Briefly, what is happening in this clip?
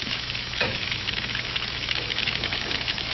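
Steady crackling hiss with scattered sharp clicks and pops.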